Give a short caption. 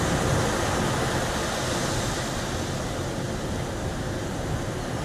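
Ocean surf breaking and washing up the beach in a steady roar, with wind buffeting the microphone.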